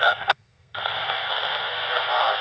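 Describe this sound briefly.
Railroad radio scanner giving static and garbled transmissions, broken by a few short gaps.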